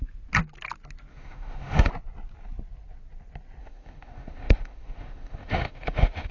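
Irregular knocks and scrapes, a few sharp ones about half a second in, two seconds in, four and a half seconds in and a quick cluster near the end, with rustling noise between.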